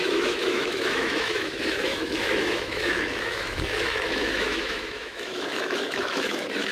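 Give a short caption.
Steel plastering trowel scraping across render on a wall in long continuous strokes.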